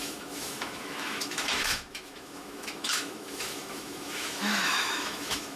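A few sharp knocks in a small room, the loudest about two seconds in, with a brief rustle near five seconds.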